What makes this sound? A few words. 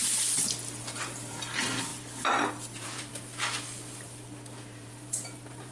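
kitchen sink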